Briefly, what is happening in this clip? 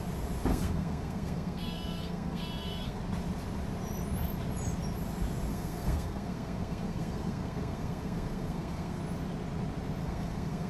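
MAN NG 313 articulated bus's diesel engine working hard, its pitch shifting.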